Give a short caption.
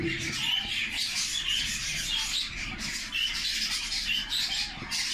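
Budgerigars chattering: a steady, dense run of quick high chirps, squeaks and squawks.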